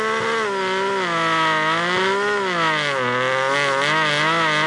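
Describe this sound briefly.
Alfa Romeo 155 V6 Ti race car's 2.5-litre V6 running while stationary during its warm-up. It comes down off a blip of the throttle to a lumpy idle.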